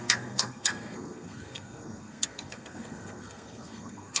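A small pocket hammer striking the end of a wrench on an AC compressor mounting bolt, used as a makeshift impact to break the bolt loose: three sharp metal-on-metal strikes in the first second, then a few fainter clinks and one more strike near the end.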